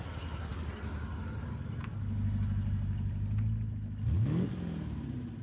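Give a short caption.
Morgan Plus 8's race-prepared 3.5-litre Rover V8 running as the car rolls over and past, its note growing louder.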